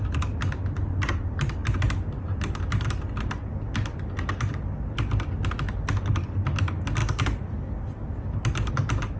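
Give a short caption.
Typing on a Royal Kludge RKH81 hot-swap mechanical keyboard fitted with RK Cyan switches: a fast, steady patter of keystroke clacks with two brief lulls.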